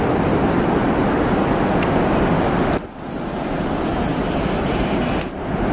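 Steady rushing of wind and surf on the camera microphone, with two brief dips where the recording is cut.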